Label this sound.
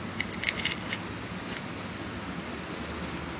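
plastic toy case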